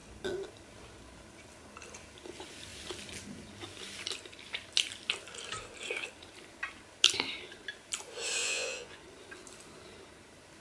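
Close-miked chewing of pork, with scattered wet mouth clicks and smacks, and a breath about eight seconds in.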